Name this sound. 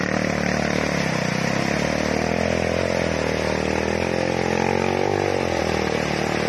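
motorcycle engine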